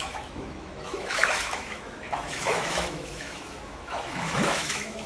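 Floodwater sloshing and splashing in about four separate swishes, the sound of someone wading through water covering a house's floor.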